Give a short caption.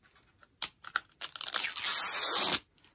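Plastic packaging of a Bratz Minis blind capsule being torn open by hand: a few light clicks and rustles.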